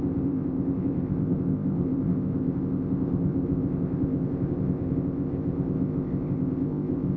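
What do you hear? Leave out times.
Steady, deep roar of a Boeing 737 jet airliner in flight at high altitude, as heard inside the passenger cabin: engine and airflow noise that holds level without change.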